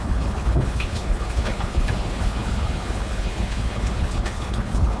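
Steady rain falling, with scattered taps of drops and a low rumble underneath.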